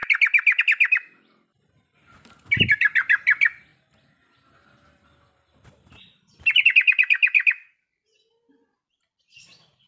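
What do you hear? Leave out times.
Yellow-vented bulbul singing.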